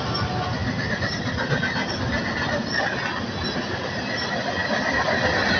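Freight cars (covered hoppers, tank cars, boxcars) rolling past at speed: a steady rumble and clatter of steel wheels on the rails, with a thin high squeal of wheels that grows toward the end.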